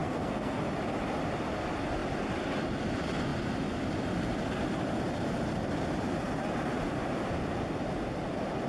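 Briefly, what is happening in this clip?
Ocean surf breaking and washing up a sandy beach, a steady rushing that swells and eases with the waves, with wind buffeting the microphone.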